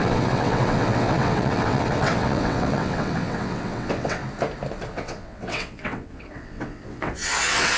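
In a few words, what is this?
milling machine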